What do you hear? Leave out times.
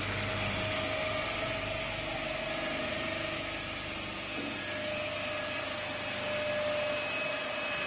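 Poultry scalding machine running on a commissioning test.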